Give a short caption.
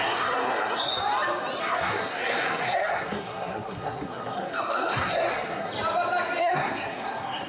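A handball bouncing and striking the hard floor of a sports hall at intervals, with voices calling out across the echoing hall.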